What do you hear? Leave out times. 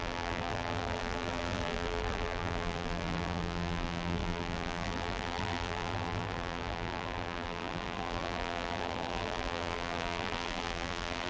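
Traffic on a wet road: a steady low engine hum.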